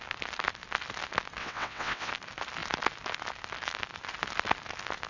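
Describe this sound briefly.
Vinyl record surface noise from a record player: a steady crackle of many small pops and ticks, with a few louder pops scattered through it.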